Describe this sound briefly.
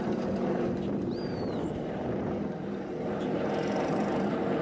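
Two North American AT-6D Texans flying in formation, their Pratt & Whitney R-1340 nine-cylinder radial engines and propellers giving a continuous droning.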